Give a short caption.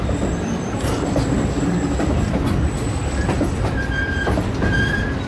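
Narrow-gauge passenger train running along the track: a steady rumble and rattling clatter of wheels on rail, with short high-pitched wheel squeals coming and going throughout.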